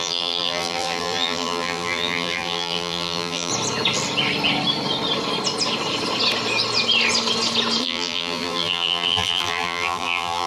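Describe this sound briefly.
Songbirds singing.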